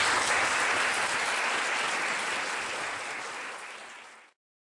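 Audience applauding, the clapping slowly dying down before the sound cuts off suddenly about four and a half seconds in.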